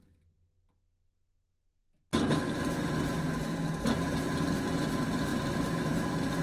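Large drill press running down to a faint low hum, then starting again abruptly about two seconds in and running steadily, with a short click about three and a half seconds in.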